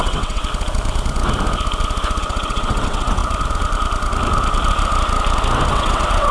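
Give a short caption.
Steady rumble and hiss of a Kona mountain bike's knobby tyres rolling over gravel, mixed with wind buffeting a cheap helmet-camera microphone.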